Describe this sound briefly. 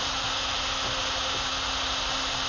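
Small CNC mill spindle running at high speed while milling holes in a copper-clad circuit board: a steady whine with hiss.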